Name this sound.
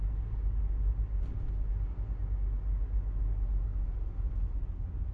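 camper van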